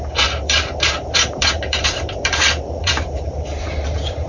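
Sling swivel stud being turned by hand on its threaded adapter screw in a rifle's bipod mount, metal threads and fingers rubbing in a quick run of short scraping strokes, about four or five a second, that thin out after about three seconds.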